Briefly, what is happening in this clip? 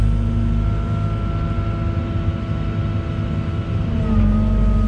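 Volvo EWR150E wheeled excavator working.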